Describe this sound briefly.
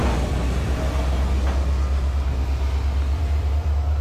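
Freight locomotive horn sounding a chord of several tones.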